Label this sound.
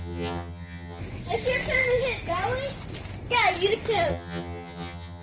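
children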